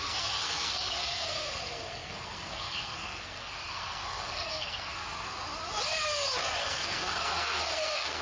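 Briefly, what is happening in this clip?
Team Associated B5M electric 1/10 RC buggy running laps on a dirt track: its motor whine sweeps up and down in pitch with throttle and braking over the rustle of tyres on dirt.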